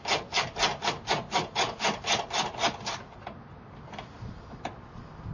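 Hand ratchet wrench turning out a battery tray bolt with quick back-and-forth swings, a rasping ratchet burr about four times a second. The ratcheting stops about three seconds in, leaving a few light clicks.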